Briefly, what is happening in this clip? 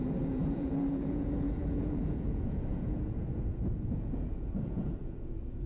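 Tobu 6050 series electric train pulling out of the station, its traction motors whining upward in pitch as it accelerates over a rumble of wheels on rail.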